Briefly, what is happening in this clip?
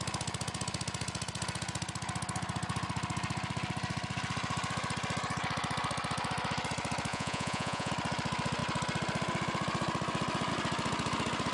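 1972 Gravely Super Convertible walk-behind tractor's engine running steadily under load while driving a dog-eater snowblower attachment through deep snow.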